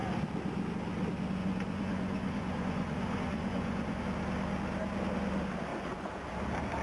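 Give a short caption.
Off-road Jeep engines running at low crawling speed as they drive through a rocky creek, over the sound of rushing and splashing water.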